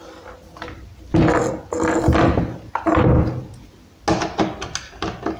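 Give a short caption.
Irregular clicks, taps and knocks of a hand key and screwdriver working the screws of a chainsaw's plastic starter cover, with the saw's housing being handled.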